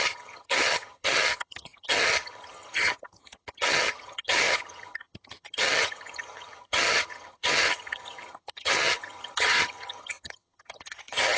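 Electric sewing machine stitching velvet trim onto fabric in short stop-start bursts, well over a dozen, each under half a second with brief pauses between.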